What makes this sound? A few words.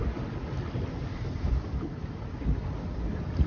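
wind and water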